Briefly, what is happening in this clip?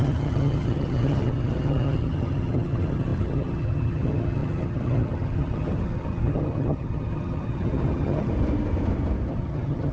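A 1966 Chevrolet pickup truck driving along, heard from its open bed.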